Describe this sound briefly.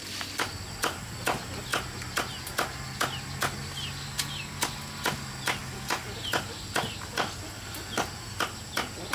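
Repeated chopping with a blade.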